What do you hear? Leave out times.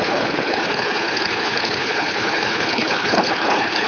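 Motorcycle engine running at low speed as the bike rolls in.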